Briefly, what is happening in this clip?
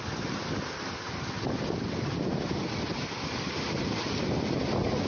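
Surf breaking and washing over coastal rocks, with wind buffeting the microphone.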